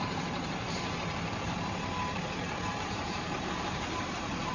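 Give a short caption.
Front-loading garbage truck backing up.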